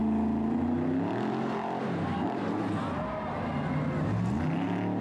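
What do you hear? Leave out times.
Monster truck engine revving hard.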